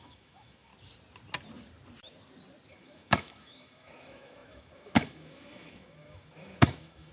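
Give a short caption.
A long wooden pole beating a sack of dried maize cobs, which threshes the kernels off the cobs.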